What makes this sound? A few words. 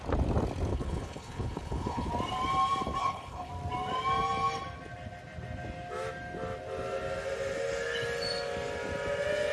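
steam whistle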